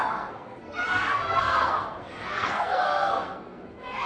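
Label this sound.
cheerleaders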